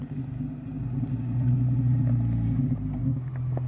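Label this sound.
jeep engine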